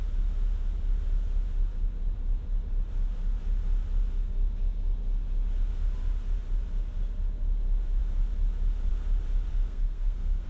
Dover Strait - Pride of Canterbury, aft
Engine drone inside the P&O ferry Pride of Canterbury, about mid-channel from Calais to Dover. Binaural recording with Sennheiser Ambeo headset - use headphones for listening.